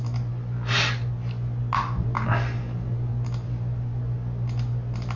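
Several faint, scattered computer mouse clicks over a low steady electrical hum.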